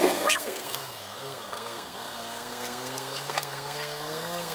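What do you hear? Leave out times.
Rock crawler's engine held at revs under load as it climbs.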